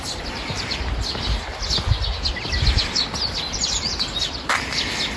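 Small birds chirping repeatedly in short, quick notes, with a few low rumbling bumps on the microphone and a single sharp click near the end.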